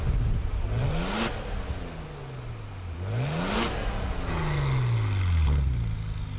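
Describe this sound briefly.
Maserati Levante SQ4's twin-turbo V6 free-revved over and over through an IPE catback exhaust with its valves open.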